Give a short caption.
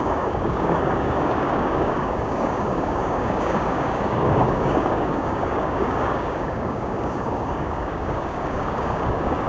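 Small sea waves washing and splashing against the rocks of a breakwater, with wind on the microphone; a steady noise that swells and eases gently.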